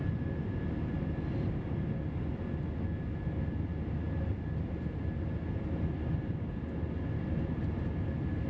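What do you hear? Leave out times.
Airbus A319 jet engines running steadily, heard from a window seat inside the cabin: a low rumble with a steady whine over it.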